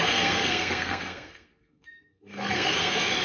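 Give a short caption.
Kenwood Cooking Chef Experience food processor bowl with its knife blade, run in five pulses that grow longer each time, chopping speculoos and digestive biscuits into crumbs. In each pulse the motor's whine rises as the blade spins up and falls as it stops.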